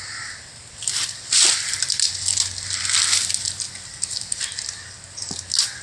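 Dry leaf litter and twigs crackling and rustling in short irregular bursts as hands move a snake about on the ground, the loudest crackles about one and a half seconds in and again near the end.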